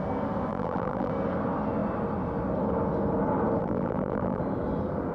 Epicerie du Platane, Niévroz, France - Place ambience, 11am.
cars, bells, door slamming.
Tech Note : Sony PCM-M10 internal microphones.
France métropolitaine, France, 24 July 2022